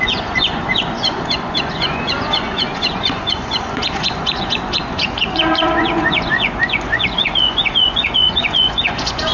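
Songbird singing fast runs of short chirps, each phrase repeated several times before it switches to another. A brief lower-pitched call comes about halfway through.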